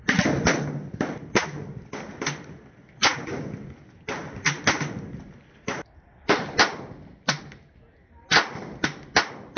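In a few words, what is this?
gunshot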